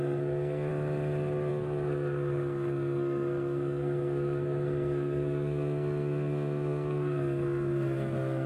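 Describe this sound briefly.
Motorboat engine running steadily at speed while towing a banana boat.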